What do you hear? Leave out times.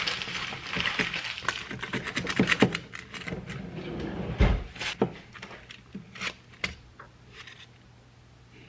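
Fork scraping and clicking against an aluminium foil pan, with the foil crinkling, as a pizza is cut and a slice pried loose.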